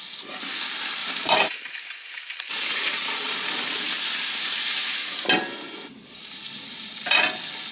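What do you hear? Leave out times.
Chopped leeks and onions sizzling in a frying pan and being stirred with a wooden spoon, with a few sharp knocks of the spoon and lid against the pan.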